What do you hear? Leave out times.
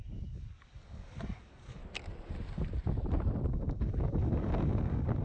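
Strong wind buffeting the microphone.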